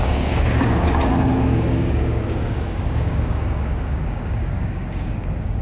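A car passing along the street: its tyre and engine noise swells to a peak about half a second in, then fades away, over a steady low rumble.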